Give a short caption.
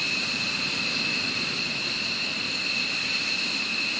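F-15E Strike Eagle jet engines idling: a steady rush with a high, steady two-note turbine whine over it.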